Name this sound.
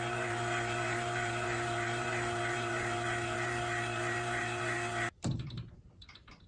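electric pump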